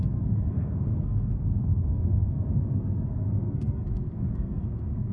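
Steady low rumble of a car's road and engine noise heard inside the cabin while driving on a highway, with a few faint ticks.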